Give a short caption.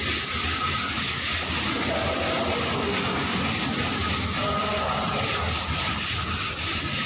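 Sandpaper rubbed by hand over a puttied wall in steady, repeated strokes.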